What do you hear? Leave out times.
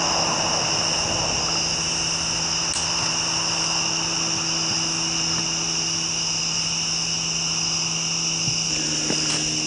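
Steady high-pitched chorus of crickets and other night insects, trilling without a break.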